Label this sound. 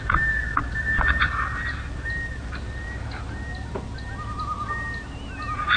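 animal calls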